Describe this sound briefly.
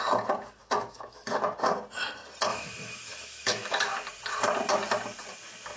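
Irregular clicks, knocks and scraping of a tool working a faucet's mounting nut under a bathroom sink as the nut is tightened.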